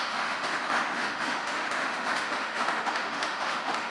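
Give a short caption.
Applause from a small audience, breaking out at once as the ensemble's vocal piece ends and holding steady.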